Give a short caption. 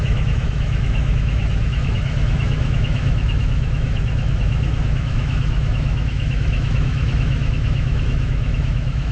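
Diesel truck engine idling close by, a steady low rumble with a thin high hum above it.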